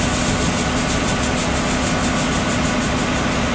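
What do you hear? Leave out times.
John Deere 9520RX tracked tractor running steadily under way, a continuous engine drone with a steady low hum.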